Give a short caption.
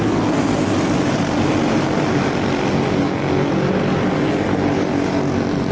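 Small engines of a pack of racing go-karts buzzing together as they run past at racing speed, a steady, loud drone of several overlapping engines.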